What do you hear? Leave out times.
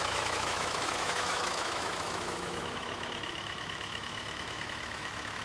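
Tractor engine running steadily with a snowplough blade pushing snow.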